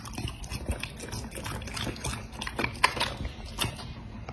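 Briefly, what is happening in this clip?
Dog chewing and smacking its lips on soft cooked meat, wet irregular clicks and slurps.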